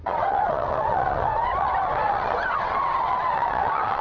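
A large crowd of women wailing and sobbing together: a loud, dense mass of high, wavering cries that starts suddenly a moment in.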